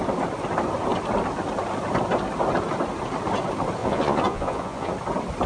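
Rain falling steadily: an even noise with many small drop ticks.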